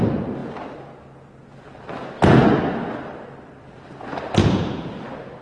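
Three sharp thuds about two seconds apart: bare feet stamping on a wooden dojo floor during a karate kata, each one echoing in the hall.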